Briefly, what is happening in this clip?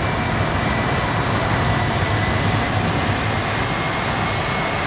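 Boeing 757 jet engines running loud and steady, with high whining tones over the roar.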